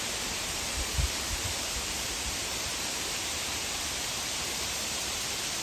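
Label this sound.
ambient noise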